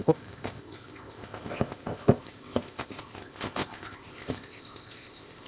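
Light scattered taps and knocks from a wooden rice paddle and woven bamboo sticky-rice baskets being handled, over a faint steady hum. The sound cuts off suddenly near the end.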